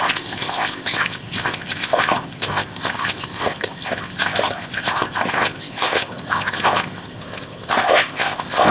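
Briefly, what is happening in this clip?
Hands splashing and scooping through shallow muddy water, stirring up the mud: a long run of irregular splashes and trickles.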